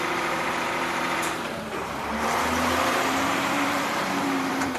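Garbage truck engine running as the truck drives off: a steady hum, then about two seconds in the engine note dips and climbs again with more low rumble, easing back down near the end.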